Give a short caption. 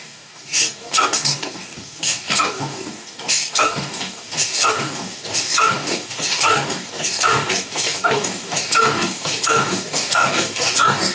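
Old single-cylinder 'black' diesel engine (22–24 hp, big flywheel) catching after being turned over by hand.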